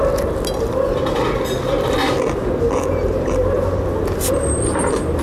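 A person chewing a mouthful of a bread-roll sandwich: soft mouth and bread sounds with a few sharp clicks and crackles, over a steady low hum.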